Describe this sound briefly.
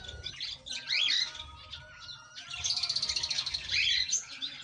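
Caged pet birds chirping and tweeting: many short high calls overlapping.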